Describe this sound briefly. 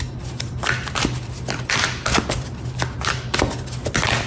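A deck of oracle cards being shuffled by hand: a run of quick, irregular card flicks and slaps.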